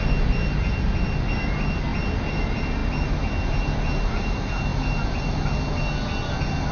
Daye Rd., Beitou Dist., Taipei City - Garage warning sound
Garage warning sound, Traffic Noise, Sony PCM D50 + Soundman OKM II
台北市 (Taipei City), 中華民國, July 2013